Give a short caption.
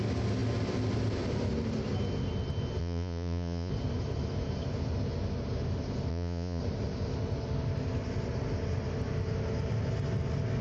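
Heavy diesel farm machinery running steadily during cotton harvesting, heard from inside a cab.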